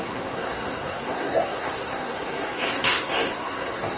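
Slotted metal spoon scooping cooked basmati rice from a pot and dropping it onto chicken curry in a larger pot, with a few soft scrapes and taps around three seconds in, over a steady low hiss.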